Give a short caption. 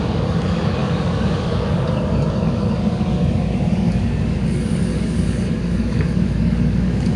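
JCB 3DX backhoe loader's diesel engine running steadily under load as the backhoe digs, with a few short sharp knocks scattered through it.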